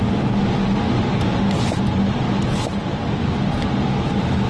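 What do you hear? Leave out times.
Kitchen working noise: a steady hum under a constant rushing noise, with scattered light clicks and a few short hisses.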